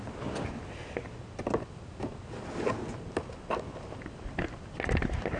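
Toy box packaging being handled and pried at while someone works to open it: scattered clicks, crinkles and scrapes, with a busier, louder cluster about five seconds in.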